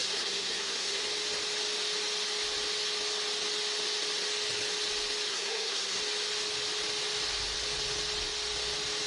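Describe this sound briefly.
Breaded chicken pieces deep-frying in a pan of oil: a steady sizzle, over a steady hum.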